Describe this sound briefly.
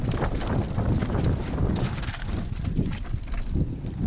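Wind rushing over a helmet-mounted camera's microphone at speed, mixed with the constant clatter of a downhill mountain bike rattling over a rough dirt trail.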